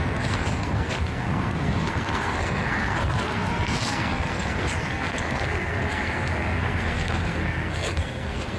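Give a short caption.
Footsteps crossing dry, bare ground.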